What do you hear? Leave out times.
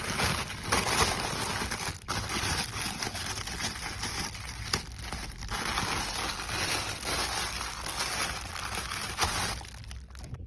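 Clear plastic packaging crinkling as it is handled: thin cellophane wrap and a clear plastic bag rustling, with a binder in clear plastic covers being slid into the bag. The crinkling is sparse.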